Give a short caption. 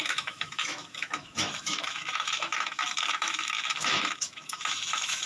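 Rapid, irregular metallic clicking and rattling as an old Ruston Hornsby diesel engine is turned over with its hand crank.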